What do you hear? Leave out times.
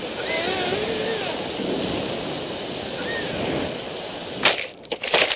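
Twin electric ducted fans of a radio-controlled A-10 Warthog model whining with a wavering pitch over rushing air during an emergency landing after loss of battery power.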